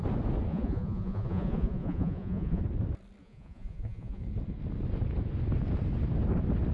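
Wind rushing over a helmet-mounted GoPro microphone as a downhill mountain bike runs fast over dry dirt, with tyre crunch and the bike rattling over bumps. About three seconds in the noise drops away sharply, then builds back up over a second or so.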